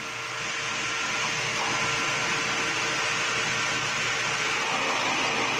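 Brother DCP-L2540DW laser printer running with a steady whir from its fan and motors, a faint hum coming in about two seconds in, as it is test-run after its pick-up roller was cleaned.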